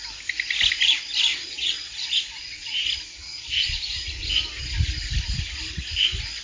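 Birds chirping over and over in short high calls, with a quick rapid trill about half a second in. A few low thuds come in the last couple of seconds.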